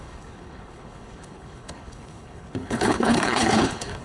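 An insulated wire rustling and scraping against a plastic electrical enclosure as it is pulled up through it. A couple of clicks come a little under three seconds in, then about a second of dense scraping.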